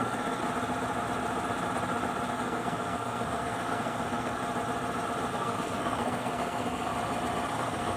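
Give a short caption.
Combine harvester running steadily during rice harvesting, its engine and machinery giving a constant hum with a steady whine. Harvested rice grain pours from the auger spout onto the pile in the grain tank.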